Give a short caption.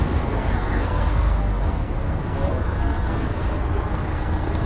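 Busy city street ambience: a crowd of voices over a low traffic rumble.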